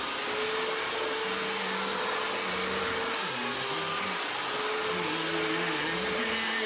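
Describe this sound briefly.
Handheld electric mixer running steadily, its beaters working a stiff, sticky flour-and-egg dough in a plastic bowl. The motor gives a steady whine that wavers a little in pitch as the load shifts.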